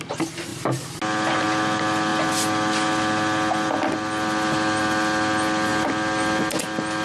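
A steady electrical or motor hum with several pitched tones starts suddenly about half a second in and holds at an even level. Light knocks of wood on wood sound over it as a batten is set against the panel.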